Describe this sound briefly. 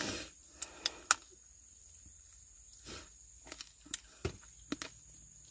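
Irregular crunching, rustling and sharp clicks of varying loudness, over a faint steady high whine.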